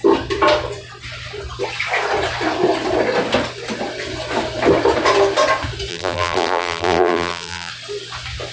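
Water running from a kitchen faucet into the sink, with dishes and utensils clattering; the water shuts off about seven and a half seconds in.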